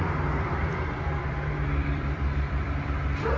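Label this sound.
engine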